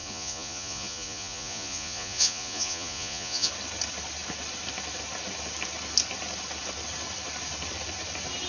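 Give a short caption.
Coconut-filled puli pitha dumplings frying in hot oil in a pan.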